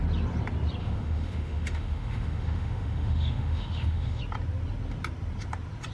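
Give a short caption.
Small birds chirping in the background over a steady low rumble, with a few sharp light clicks from a small screwdriver driving screws into the sat nav's circuit board and plastic casing.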